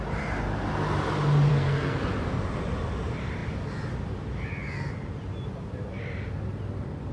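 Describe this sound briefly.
Outdoor street ambience.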